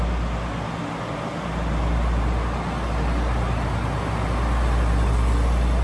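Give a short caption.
A pair of KiHa 120 diesel railcars rolling into the platform, the diesel engine sound growing steadily louder as the cars approach and draw alongside.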